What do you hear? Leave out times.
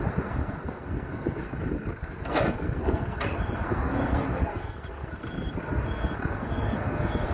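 Mecalac 12MXT wheeled excavator's engine running, with wind noise on the microphone.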